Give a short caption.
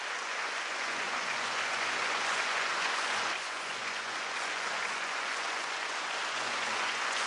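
A wind ensemble's final chord dies away in the hall's reverberation.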